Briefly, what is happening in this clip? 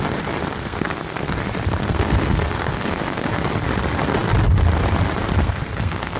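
Steady rain falling on a wet paved driveway and lawn, a continuous hiss of drops splashing on the pavement and puddles.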